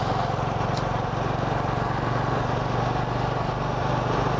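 Small motorbike engine running steadily at low road speed, heard from on board the bike.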